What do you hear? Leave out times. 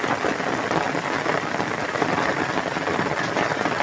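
Steady rain falling on soaked ground and standing water.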